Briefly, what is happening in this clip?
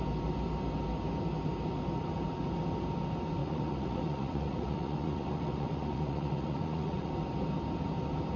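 Airliner cabin noise.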